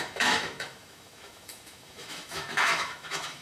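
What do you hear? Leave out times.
Clicks, taps and knocks of parts being handled and fitted inside a computer case.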